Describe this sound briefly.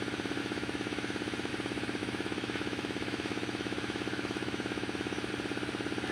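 An engine running steadily at constant speed, an unchanging drone, with a few faint short high chirps now and then.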